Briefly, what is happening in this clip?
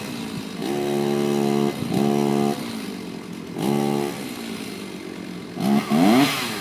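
Two-stroke chainsaw cutting into a large tree trunk at high revs, its pitch dipping and recovering again and again as the chain loads up in the wood.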